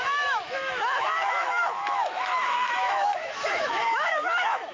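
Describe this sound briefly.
Crowd of spectators and players shouting and cheering during a youth football play, the voices high-pitched and overlapping.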